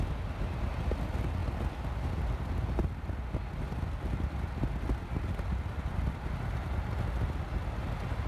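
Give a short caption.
Wind buffeting on a phone microphone and road noise from a moving car, a dense steady rumble with no speech.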